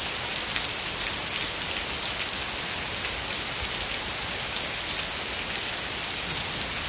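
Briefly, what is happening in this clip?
Heavy rain pouring steadily, a dense hiss of drops on stone paving and foliage.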